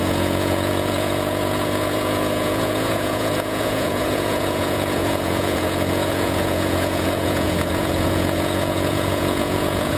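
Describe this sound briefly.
A junior sprint car's engine running flat out on a dirt oval, heard from on board the car.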